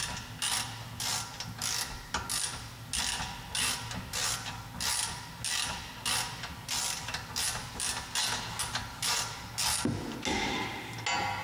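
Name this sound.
ratchet wrench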